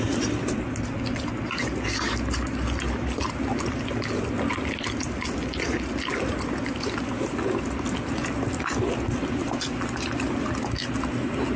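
Two dogs eating soft steamed sweet potato from a hand: faint, irregular wet smacking, chewing and licking, with one sharper click about eight and a half seconds in.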